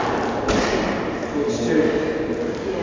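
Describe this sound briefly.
Medicine ball thudding against a gym wall and being caught during wall-ball shots, a few sharp thuds with the first the loudest.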